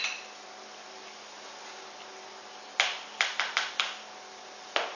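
Wire whisk clicking against a plastic mixing bowl while stirring a batter: a click at the start, a quick run of about five clicks about three seconds in, and one more near the end.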